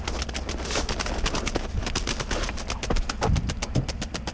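A shot, dying grouse beating its wings against a gravel road in its death throes: a rapid, even flutter of wingbeats, many a second, with a few heavier thumps around three seconds in.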